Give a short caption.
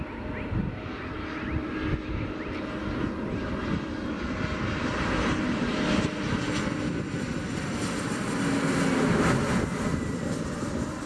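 Embraer E195 airliner on landing approach flying past.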